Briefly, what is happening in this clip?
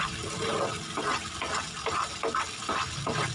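Metal spatula stirring thick spice paste frying in a wok, with repeated faint scrapes and taps against the pan and a soft sizzle.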